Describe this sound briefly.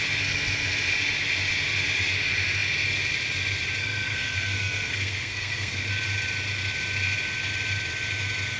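Polaris Indy two-stroke snowmobile running along a snow trail at speed: a steady engine and track noise whose pitch rises and falls gently as the throttle changes.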